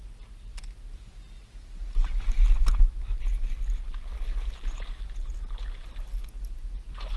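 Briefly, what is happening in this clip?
Water sloshing and splashing around a fishing kayak.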